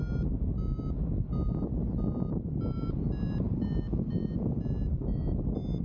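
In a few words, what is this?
variometer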